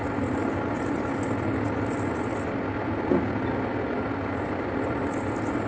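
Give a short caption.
Metal lathe running under cut: a tool forming a groove in a spinning metal bar, a steady, dense machining noise with the spindle's hum.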